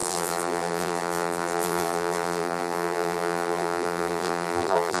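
Chicken stock pouring into a hot pan of minced lamb and vegetables and being stirred in with a wooden spoon, a soft wet simmering and squelching. One sharp knock about five seconds in, the spoon or jug against the pan.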